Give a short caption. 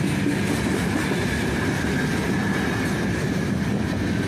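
Freight train's open gondola wagons rolling past at close range: a steady wheel-on-rail rumble with a clickety-clack over the rail joints and a thin steady high tone above it.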